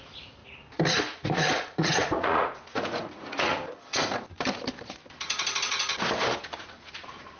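A series of knocks and clunks from handling a drum sander's hinged steel extension table and setting wood on it, followed by a short, fast rattle.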